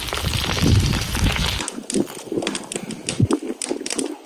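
Nachos sizzling and crackling in a cast-iron Dutch oven for about the first two seconds. The sound then changes abruptly to sparse crisp crinkles and crackles of tortilla chips being pulled from the pot by hand.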